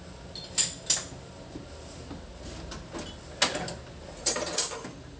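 Sharp metallic clinks and knocks from metal tools being handled at a stopped metal lathe: about six separate clacks, the loudest near the end.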